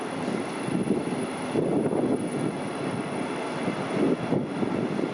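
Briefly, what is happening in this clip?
A DB Regio locomotive-hauled double-deck regional train running past on electric traction.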